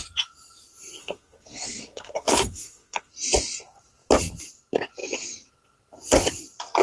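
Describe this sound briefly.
Handling and unsealing a small cardboard product box: scattered knocks and taps.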